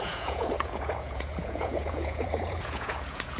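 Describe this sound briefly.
Hooked bass thrashing and splashing at the water's surface as it is reeled in and landed.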